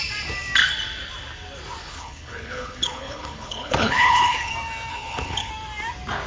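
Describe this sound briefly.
A basketball is dribbled on a hardwood gym floor, with sneakers squeaking on the court. The squeaks come as several short squeals.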